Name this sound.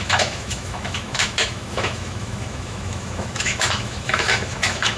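cooking pot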